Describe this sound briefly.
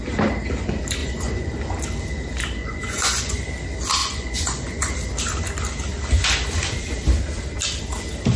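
Close-miked eating sounds of a person chewing and biting chunks of Indian mango dipped in shrimp paste, with short wet smacks and clicks scattered irregularly over a steady low hum.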